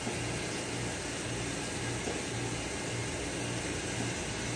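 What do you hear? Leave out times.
Steady low machine hum with an even hiss over it.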